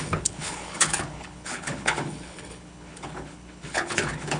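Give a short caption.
Hands working inside a metal computer case, checking the screwed-in brass motherboard standoffs.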